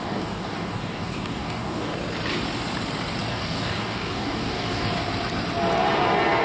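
Steady rumble of an approaching Norfolk Southern diesel freight train, then from about six seconds in the locomotive's air horn blows a long, loud chord.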